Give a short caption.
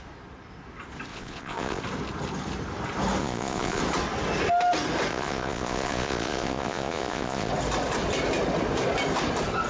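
Ganz-MÁVAG D1 diesel multiple unit passing close by, its wheels clattering over the rail joints.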